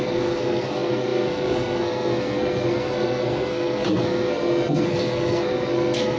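MOPA fiber laser marking machine running as it marks a stainless steel plate: a steady hum with two held tones, the lower one coming and going in short stretches. Two short knocks about four and five seconds in stand out above it.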